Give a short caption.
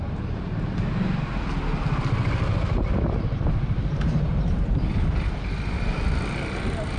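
Street sounds in a cobbled lane.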